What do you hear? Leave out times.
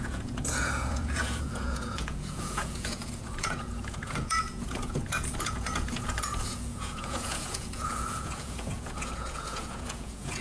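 Scattered clicks and knocks of plastic and metal parts being handled: a CPU cooler's black plastic air duct being worked on its heatsink.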